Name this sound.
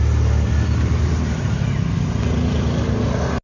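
vehicle engine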